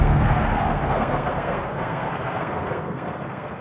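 Blizzard wind blowing, a steady rushing noise that slowly fades.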